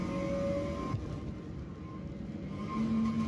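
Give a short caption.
BMW E36 318ti's M42 1.8-litre four-cylinder engine running hard on a racing lap, heard from inside the cabin over road and wind noise.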